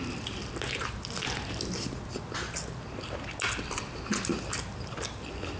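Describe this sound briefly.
Close-up mouth sounds of eating chicken on the bone: biting and chewing tender meat, with scattered sharp clicks and smacks.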